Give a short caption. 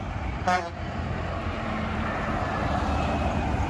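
Heavy road traffic with trucks passing.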